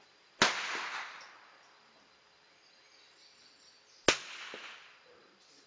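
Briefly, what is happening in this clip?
.22 rimfire rifles firing during a smallbore silhouette match: four sharp shots, each trailing off briefly.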